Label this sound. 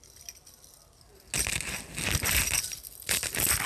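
necklace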